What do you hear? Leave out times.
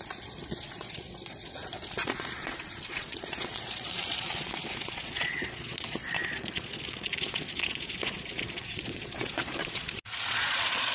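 Pieces of rohu fish frying in hot oil in an iron kadai.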